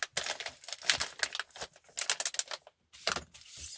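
Quick irregular clicks, taps and light rustles of small objects and paper packaging being handled.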